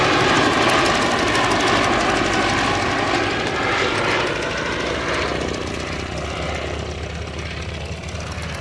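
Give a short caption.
Fairey Swordfish biplane flying past, its Bristol Pegasus nine-cylinder radial engine and propeller droning steadily.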